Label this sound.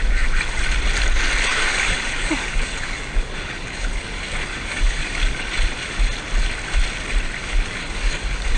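wading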